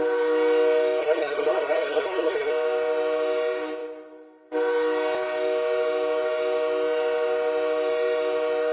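Calgary Wranglers' arena goal horn sounding a chord of several steady tones in two long blasts: one of about four seconds, then after a short break a second that holds to the end. It signals a goal scored.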